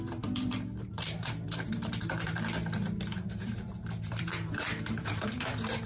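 Foil wrapper of a First Response pregnancy test being torn and crinkled open by hand: quick, irregular crackles and clicks.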